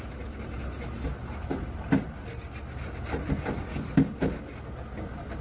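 Irregular knocks and clatter of hand work on a dismantled diesel engine, about ten short strikes with the loudest about one and a half and three and a half seconds in, over a steady low rumble.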